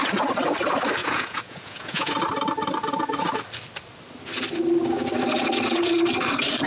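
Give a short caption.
Hand scrubbing and wiping on the intake-port gasket face of a cylinder head: scratchy, uneven rubbing with short pauses.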